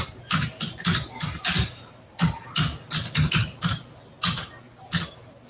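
Typing on a computer keyboard: an uneven run of quick keystrokes, dense for the first four seconds, then a few scattered taps.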